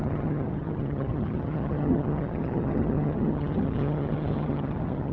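Steady underwater ambience: an even rushing wash of water noise with no distinct events.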